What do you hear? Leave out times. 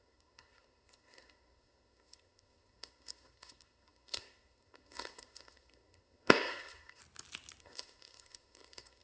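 Red slime squished and stretched by hand, giving sticky crackles and pops. A few scattered clicks come first.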